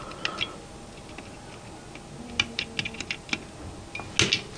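Small side cutters snipping a wire lead on a perfboard circuit board: a scatter of light clicks and taps, then two sharp snaps about a second apart near the end.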